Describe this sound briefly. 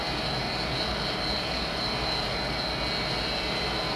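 Vintage Armstrong furnace running with its panel off: a steady rushing noise of its fans and motors, with a thin, steady high whine over it.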